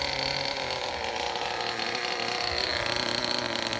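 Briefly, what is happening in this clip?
Small nitro glow engine of a Kyosho Pedal Popper RC car running on the bench after a rebuild. It runs steadily.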